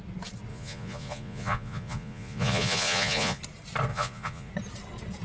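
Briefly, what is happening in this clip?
A deck of cards being shuffled by hand: several short bursts of flapping card noise with soft clicks and taps in between.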